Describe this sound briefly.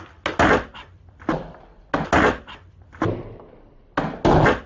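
Skateboard tricks on an indoor floor: a string of about a dozen sharp knocks as the wooden deck is popped and the board and wheels clack down on landings, each knock ringing briefly in the room.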